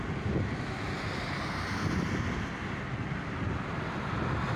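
Steady wind and road noise heard from inside a car travelling at highway speed, with wind buffeting the microphone.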